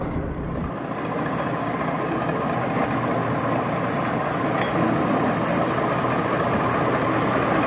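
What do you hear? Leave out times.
Small narrow-gauge diesel locomotive engine running steadily, growing gradually louder as the locomotive approaches.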